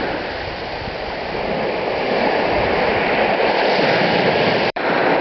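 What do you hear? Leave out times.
Small Black Sea waves breaking and washing up a sandy, shell-strewn beach.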